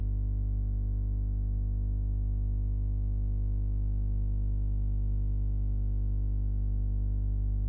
Guitar Jack Noises RAW
Sound of a guitar cable patched into my soundcard and then touched with my hands creating a ground loop sound.
This was recorded during the first quarantine period in Italy when stuck at home with a SM57 and a Focusrite Scarlett 2i2.
AC, buzz, current, electricity, ground, noise